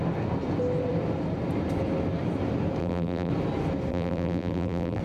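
Airbus A320 in flight, heard from inside the cabin over the wing: a steady, loud roar of the engines and airflow, with a thin steady whine running through it.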